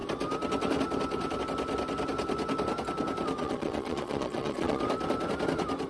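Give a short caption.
Brother PE800 computerized embroidery machine stitching the last thread colour of a design. After a few light clicks.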